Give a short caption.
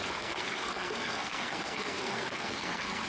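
Steady running, trickling water with faint bird calls.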